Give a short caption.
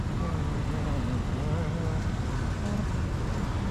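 Riding a motorbike at low speed through city traffic: a steady low rumble of the bike's engine and the vehicles around it.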